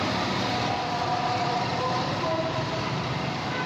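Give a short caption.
Egg mal pua deep-frying in a large wok of hot oil: a loud, steady sizzling hiss, with a few held droning tones running through it.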